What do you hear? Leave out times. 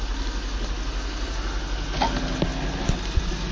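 Power retractable hardtop of a Lexus SC430 (Toyota Soarer) folding open: the roof mechanism runs steadily over a low hum, with a few sharp clicks and clunks as the panels and trunk lid move.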